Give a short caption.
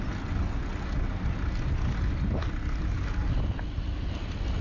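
Steady low rumble of wind on the microphone and tyre noise as an ICE Adventure recumbent trike rolls along a tarmac road, with scattered faint clicks and rattles.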